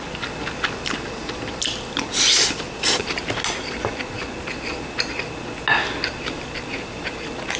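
Wooden spoon scraping and clicking against a ceramic plate while scooping fried rice: scattered short scrapes and taps, the sharpest click about six seconds in.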